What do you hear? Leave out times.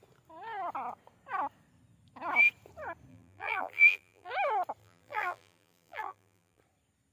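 Grey francolin calling.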